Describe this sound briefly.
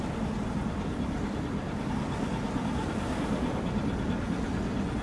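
Steady low rumble of outdoor traffic noise, swelling a few times as if vehicles were passing.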